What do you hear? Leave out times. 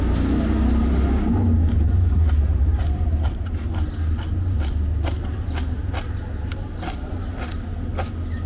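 Kitchen knife chopping fresh coriander leaves on a wooden board.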